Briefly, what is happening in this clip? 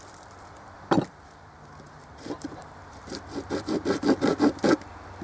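Homemade handle broach, an old worn-out file with teeth cut into it, rasping back and forth in a wooden handle blank to cut out the slot for a hidden tang. A few knocks come first.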